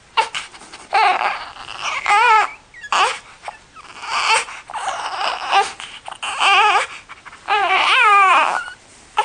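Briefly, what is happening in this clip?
Young infant fussing and crying in short, wavering wails, with breathy straining grunts and gasps between them, while he strains to lift his head lying face-down.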